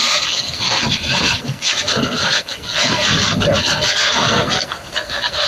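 A rag rubbed by hand against the transfer case output seal and propeller shaft yoke, wiping off leftover assembly grease: faint, irregular rubbing and scratching.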